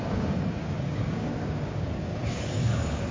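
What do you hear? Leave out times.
Double-stack container well cars rolling past on a curve: a steady rumble of wheels on rail.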